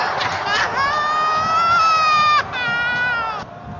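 Football stadium crowd reacting loudly to a near miss on goal. Over the crowd, one voice holds two long, high shouts at a steady pitch, and the noise drops away near the end.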